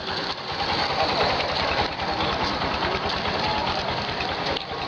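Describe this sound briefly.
An engine idling close by with a fast, even chugging beat.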